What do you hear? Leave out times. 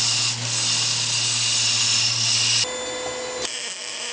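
A belt grinder running with a steel piece held against the belt.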